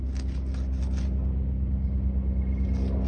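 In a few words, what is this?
hum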